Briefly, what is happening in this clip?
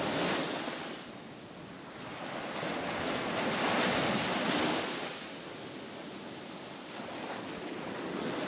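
Small surf breaking and washing up a sandy beach.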